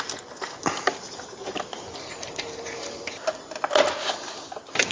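Scattered light clicks, knocks and rustles of gloved hands working the plastic air filter housing and rubber intake boot on a BMW V12 engine, with one sharp, louder click about four seconds in.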